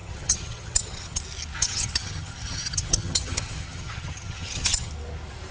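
Sound-designed mechanical foley: about a dozen sharp metallic clicks and clinks scattered irregularly over a steady low hum, with a low rumbling swell about two and a half seconds in.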